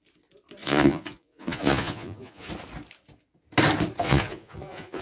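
Cardboard parcel box and crumpled packing paper being handled: rustling with knocks, in three bursts starting about a second in.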